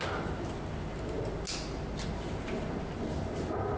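A few short clicks and light scrapes from handling metal hair clips and bobby pins while pinning up hair, the sharpest click a little before the middle, over a steady low room hum.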